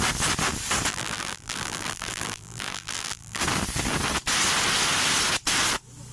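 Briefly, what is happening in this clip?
Compressed-air blow gun hissing in long blasts as it blows dirt out of a scooter's magneto flywheel and stator.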